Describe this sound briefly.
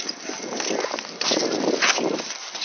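Footsteps knocking irregularly, with wind buffeting the phone's microphone.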